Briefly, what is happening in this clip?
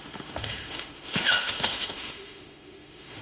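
Utility knife slicing the packing tape on a cardboard box, with scattered scrapes and rustles of cardboard being handled. A few sharper rasps stand out.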